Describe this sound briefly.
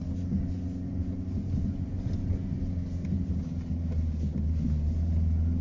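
Mercedes-Benz GLA 220 d's four-cylinder diesel engine running under load as the car drives a rutted dirt track, heard from inside the cabin.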